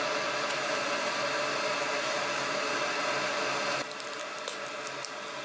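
Pig offal sizzling on a wire mesh grill over charcoal: a steady hiss with a faint hum, then an abrupt cut about three and a half seconds in to a slightly quieter stretch of sharp crackles and pops.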